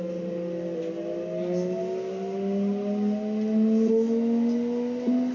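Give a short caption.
Kintetsu electric train accelerating away from a station.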